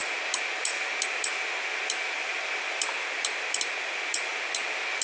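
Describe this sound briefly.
Computer mouse buttons clicking.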